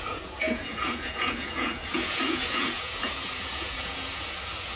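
Steel ladle stirring and scraping thick tomato-onion masala in an aluminium pressure cooker, with a few sharp clicks against the pot, over a steady sizzle of the masala frying in oil. The stirring stops about three seconds in, leaving only the sizzle.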